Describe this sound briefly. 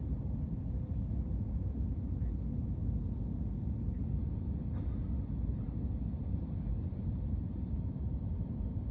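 Airbus A320neo cabin noise during the descent to land: a steady, loud roar of engines and airflow with a faint steady hum running through it.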